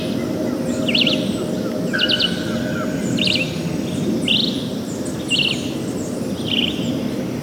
Pedra Grande, Cantareira - São Paulo - Brazil Atlantic Forest - Pedra Grande - city overview
An overview of the endless city that is engulfing the forest...